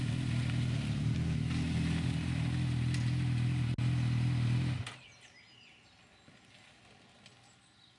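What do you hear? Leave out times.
Road vehicles passing at speed: a loud engine note that grows louder and steps down in pitch several times.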